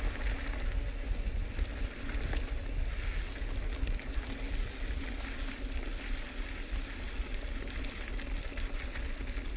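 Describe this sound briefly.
Mountain bike rolling over a dirt trail: wind buffeting the rider's action camera microphone as a heavy rumble, over tyre noise and a few sharp knocks and rattles from the bike on bumps.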